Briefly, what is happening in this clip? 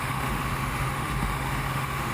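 Open-cockpit biplane in flight: the steady drone of its engine and propeller mixed with rushing wind, unchanging throughout.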